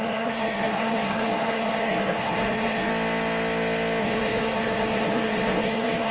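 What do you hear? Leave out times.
A Volkswagen Beetle's engine held at high, steady revs during a burnout, rear tyres spinning.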